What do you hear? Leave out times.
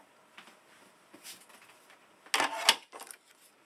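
Sizzix Big Shot die-cutting machine being hand-cranked, the cutting plates with a die and cardstock passing through the rollers with a quick run of clicks and knocks.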